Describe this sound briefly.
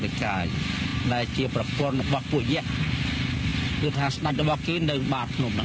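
Speech: a man giving a Buddhist dharma talk in Khmer, talking without a break.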